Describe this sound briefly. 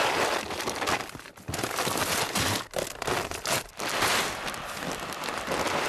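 Dry feed pellets pouring from a large feed bag into a plastic deer feeder's hopper, a steady rattling hiss with several brief breaks as the bag is shifted, along with the bag crinkling.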